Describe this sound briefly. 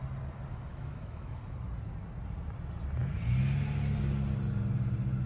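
Car engine and road noise heard from inside the cabin.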